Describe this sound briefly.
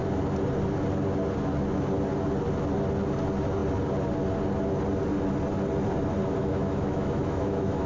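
Twin PT6A turboprop engines and propellers of a Beechcraft King Air 90 running steadily at taxi power, heard inside the cockpit as an even, many-toned drone.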